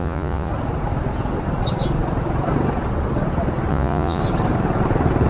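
Steady low outdoor rumble, like wind on the microphone, with a few faint high chirps about a second, one and a half and four seconds in.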